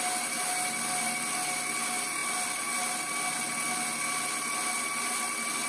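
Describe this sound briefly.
Vevor 8x14 mini lathe with a 650 W motor, running with the chuck spinning at speed: a steady high whine over broad mechanical noise, as the spindle is run to throw out excess oil.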